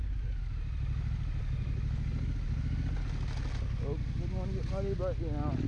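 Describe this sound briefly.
2019 Triumph Scrambler's parallel-twin engine running under way on a dirt road, its pitch rising and falling several times with throttle and gear changes, over a heavy low rumble on the microphone.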